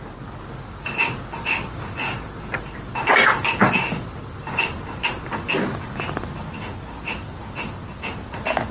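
Scattered light rustles and clicks, loudest about three seconds in: a kitten's paws on a sheet of paper lying on carpet, and a small plastic bucket of toy mice being handled.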